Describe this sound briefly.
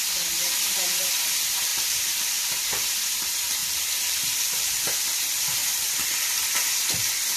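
Lamb ribs sizzling as they sear in hot oil in a frying pan, with scattered clicks of metal tongs turning the pieces.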